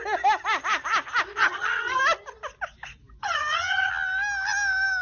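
A person laughing hard in quick, rapid bursts, then, from about three and a half seconds in, one long high cry held steady for over two seconds.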